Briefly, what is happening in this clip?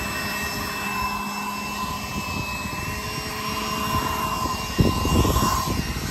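Cordless battery blower, likely a Milwaukee M12 compact blower, running steadily and blasting snow off a vehicle's hood and windshield.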